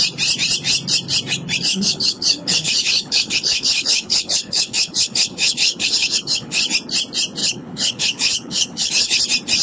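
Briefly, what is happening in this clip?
Javan myna nestling begging for food: a continuous run of rapid, harsh, high-pitched calls with only brief breaks, the hunger cry of a hand-fed chick gaping to be fed.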